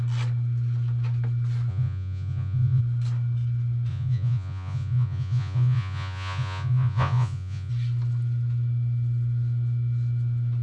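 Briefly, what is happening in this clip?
A steady low electric motor hum, with vinyl panels being handled over it.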